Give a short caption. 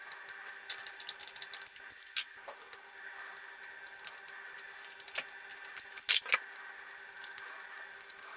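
Scattered light taps and clicks of a plastic spatula and plastic tubs against a glass bowl as gelatin cubes are scooped into it, over a faint steady hum.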